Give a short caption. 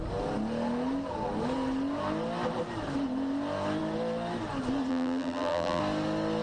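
Porsche 911 SC Rally Special's air-cooled flat-six engine heard from inside the cabin as the car is driven hard, its revs climbing and dropping again and again through gear changes and corners.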